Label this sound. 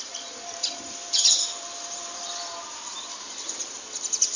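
birds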